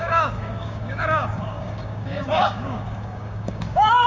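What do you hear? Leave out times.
Players shouting and calling to each other across a football pitch during play.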